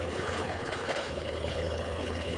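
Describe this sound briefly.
Diesel engine of a hydraulic crawler excavator running steadily under load while it digs soil, with occasional sharp metallic clanks from the bucket and tracks.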